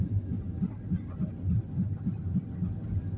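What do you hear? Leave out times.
Jet airliner's engines heard from inside the cabin during the takeoff roll.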